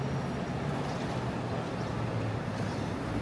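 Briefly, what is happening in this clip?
Steady city traffic noise: a continuous low hum of vehicle engines and tyres on the streets around the walk.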